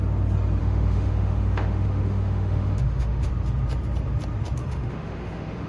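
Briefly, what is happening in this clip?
A steady low kitchen ventilation hum.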